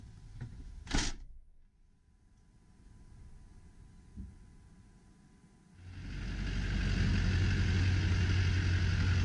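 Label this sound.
diesel engine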